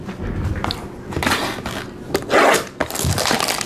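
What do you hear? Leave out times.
Plastic shrink wrap and packaging crinkling and tearing as sealed trading-card boxes and packs are unwrapped by hand.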